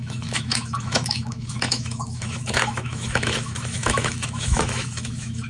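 Pages of a book being leafed through by hand: soft paper rustling with a scatter of light clicks and flaps as the sheets turn.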